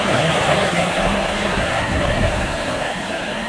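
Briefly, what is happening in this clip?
Sapporo Municipal Subway rubber-tyred train pulling out of the station, its motor whine rising steadily in pitch as it accelerates. Rolling noise fades as the last cars pass.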